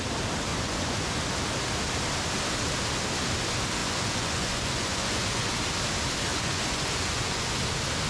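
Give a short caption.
Waterfall rushing steadily over rocks.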